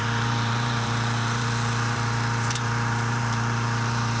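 Engine-driven hot air balloon inflator fan running at a steady speed: a constant engine hum under a rush of blown air. There is a faint click about halfway through.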